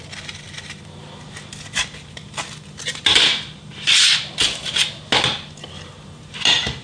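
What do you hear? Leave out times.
A petri dish and a disc of ice knocking, clicking and scraping on a metal baking tray as the frozen salt-water samples are turned out and worked by hand, the rock-salt one frozen solid.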